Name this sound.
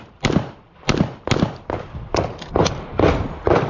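pistol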